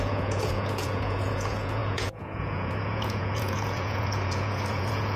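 Steel spoon stirring thick spinach puree in a stainless steel pan, clicking and scraping against the pan several times, with one sharper knock about two seconds in. After that the stirring stops and water is poured into the puree. A steady low hum runs underneath.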